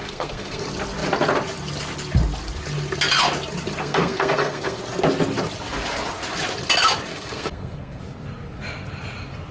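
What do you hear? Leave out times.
Crockery and metal pans clattering and clinking in a commercial kitchen sink, with water running.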